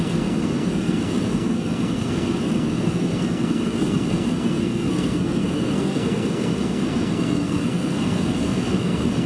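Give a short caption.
Jet engines of a Boeing 767-300 running steadily, heard inside the cabin over the wing as a dense, unchanging rumble with a faint steady high whine.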